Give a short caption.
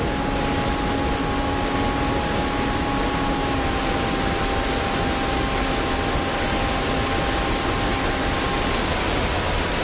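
Wind rushing over a camera carried on a small aircraft in flight, with the steady whine of its motor underneath.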